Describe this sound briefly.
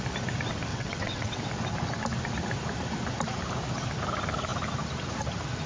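Steady low outdoor background rumble, with three short sharp clicks.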